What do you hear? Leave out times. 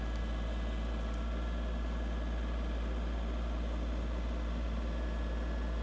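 John Deere compact tractor engine idling steadily, a constant low drone.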